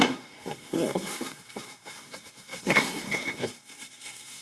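Rummaging in a refrigerator: the door opened and things shifted inside, a few scattered knocks and rustles with short gaps between them.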